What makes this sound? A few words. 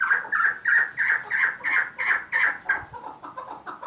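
chukar partridge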